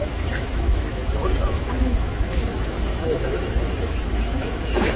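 Insects chirring steadily in a high, even drone, over a faint low rumble, with a soft tick about four and a half seconds in.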